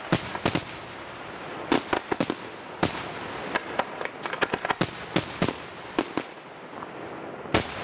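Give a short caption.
Aerial firework shells bursting in rapid succession.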